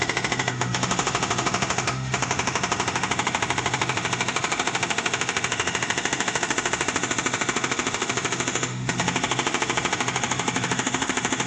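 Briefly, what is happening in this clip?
Hydraulic breaker on a Takeuchi mini excavator hammering concrete, a rapid continuous rattle over the drone of the machine's diesel engine.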